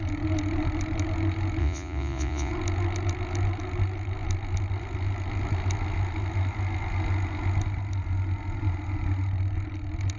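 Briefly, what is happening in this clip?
Steady low rumble of wind on the microphone and a knobby mountain-bike tyre rolling on pavement, from a handlebar-mounted camera while riding.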